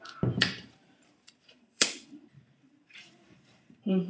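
A plastic ketchup squeeze bottle being handled: a knock just under a second in, then a single sharp click about two seconds in as its flip-top cap is snapped open.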